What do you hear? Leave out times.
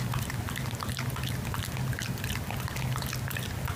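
A Boston terrier puppy crunching and chewing a raw baby carrot, in many sharp, irregular bites and crunches, over a steady low hum.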